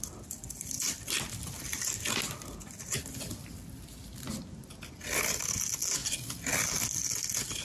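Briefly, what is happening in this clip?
Dry soap being cut and crumbled by hand: crisp crackling and scraping with many sharp clicks.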